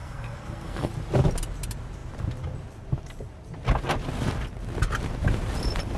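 Keys jangling with scattered clicks and knocks from a car's ignition and controls, heard inside the cabin over a low steady hum.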